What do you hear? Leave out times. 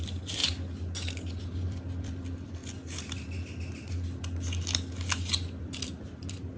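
Paper cupcake liners rustling and crinkling as they are handled and pressed into plastic cups, with many small irregular clicks and taps, faint over a low steady hum.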